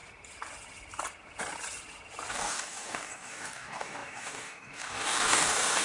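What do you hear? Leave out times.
Footsteps and rustling through tall grass and brush at the water's edge.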